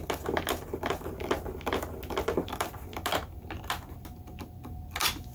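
Small hand screwdriver driving a screw into the underside of a projector housing: a quick, irregular run of light clicks and scrapes as it turns, with one sharper click near the end.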